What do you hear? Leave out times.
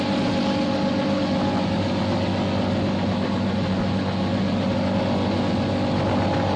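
Motor rickshaw's engine running steadily while riding along the road, heard from inside the rickshaw.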